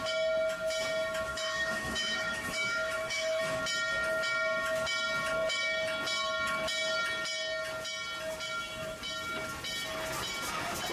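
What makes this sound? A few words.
locomotive bell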